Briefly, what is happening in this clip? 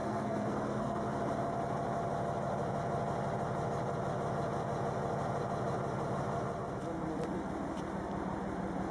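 Diesel rail vehicle engine running steadily, heard from inside the driver's cab.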